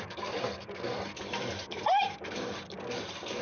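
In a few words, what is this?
washing machine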